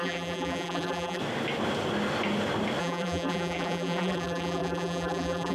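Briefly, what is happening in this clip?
Steady mechanical noise of running machinery, with a few sharp metallic clinks.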